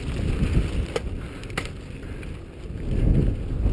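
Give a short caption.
Mountain bike riding fast down a dirt singletrack: wind buffeting a GoPro's microphone and tyres rumbling over the dirt, with a few sharp knocks from bumps.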